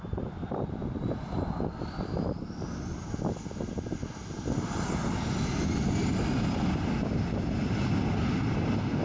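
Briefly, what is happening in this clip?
Airbus A321-211's twin turbofan engines running as the jet moves along the runway, with a low rumble throughout.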